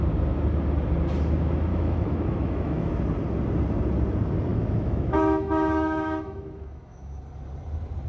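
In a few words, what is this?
truck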